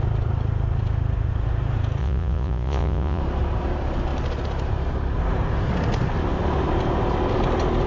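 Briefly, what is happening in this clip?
Steady low rumble of a motorbike on the move, engine and road noise together, with the sound of surrounding traffic.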